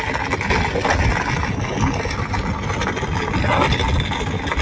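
Steady rumble and hiss of moving along a road: wind on the microphone and wheels rolling on asphalt.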